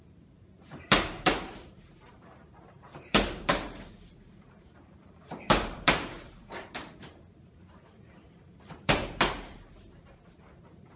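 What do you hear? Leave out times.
Overhead medicine ball slams.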